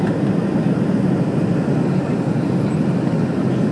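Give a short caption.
Steady low drone of an airliner cabin in flight, the even rumble of engines and airflow heard from a window seat.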